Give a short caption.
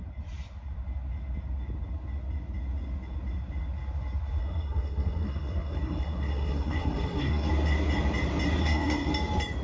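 Pan Am Railways freight train's diesel locomotives running past.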